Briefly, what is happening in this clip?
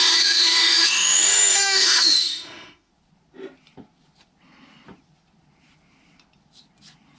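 Dremel rotary tool with a carbide burr grinding out a crack in a metal feed nut bracket to make room for brazing. Its high whine shifts in pitch a few times.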